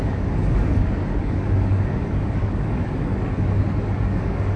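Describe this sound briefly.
A car driving, heard from inside the cabin: a steady low drone of engine and tyre noise on a snowy, slushy road.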